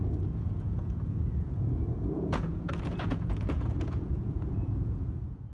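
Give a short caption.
A low rumble with a faint steady hum.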